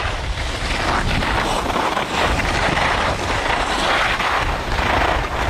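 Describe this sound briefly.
Heavy wind rushing over an action camera's microphone while skiing downhill at speed, with the hiss and scrape of skis on hard-packed snow surging through the turns.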